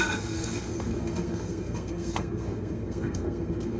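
Soft rustling and a few faint light taps as flour tortilla strips are scattered by hand from a ceramic plate into a stainless steel pot, over a steady low hum.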